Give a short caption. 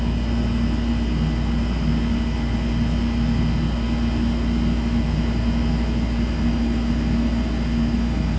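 A steady low hum with one constant pitched tone and a deep rumble beneath it, unchanging, with faint hiss above.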